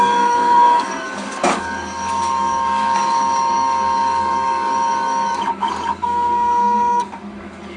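Stepper motors of a CNC 6040 router driving an axis through its homing run: a steady, tonal whine that stops and restarts. A sharp click comes about one and a half seconds in and a few more around five and a half seconds in as the axis reaches its reference switch and backs off. The whine stops shortly before the end, with the axis at its home position.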